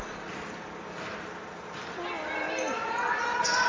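A basketball being dribbled on a hardwood gym court, under a low hum of gym noise, with a faint voice calling out on the court partway through.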